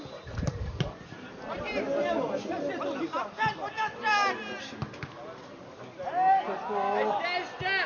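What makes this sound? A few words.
referee whistle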